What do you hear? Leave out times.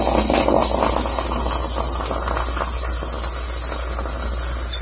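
Carbonated soda poured from a can into a glass, splashing and fizzing.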